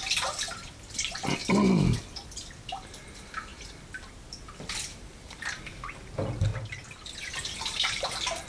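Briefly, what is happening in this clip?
Wet, washed cod fish maw being handled and lifted out of a top-loading washing machine's perforated stainless-steel drum: water dripping, with small wet squelches and knocks against the metal.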